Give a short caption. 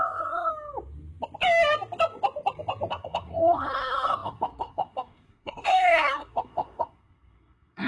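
A man imitating farm animals with his voice, here calls that sound like a chicken.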